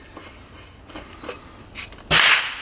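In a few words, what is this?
gunshot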